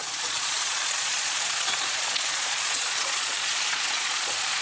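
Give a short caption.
Onions, green chillies and bay leaves frying in hot oil in a wok, with small clicks of stirring. The sound breaks off briefly.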